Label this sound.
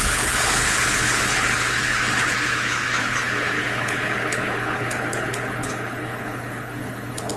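hum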